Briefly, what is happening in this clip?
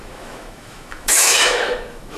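A man breathing hard through his mouth from the strain of a heavy barbell set: about five forceful breaths.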